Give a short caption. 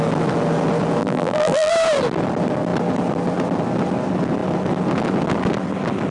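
Tuk tuk engine running hard at speed, with wind and road noise, heard from inside the open cab.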